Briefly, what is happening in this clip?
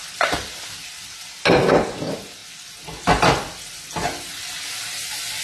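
Zucchini flower strips and asparagus pieces sizzling steadily in a frying pan, the sizzle growing louder.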